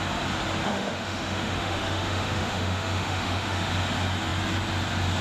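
Track renewal train's engine and machinery running: a steady low hum with broad mechanical noise over it.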